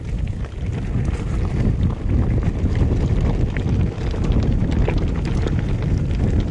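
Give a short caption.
Wind buffeting the bike-mounted camera's microphone, mixed with the rumble and rattle of a mountain bike's tyres and frame rolling down a dirt trail.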